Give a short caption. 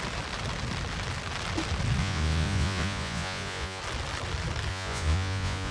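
Steady outdoor hiss with wind buffeting the microphone.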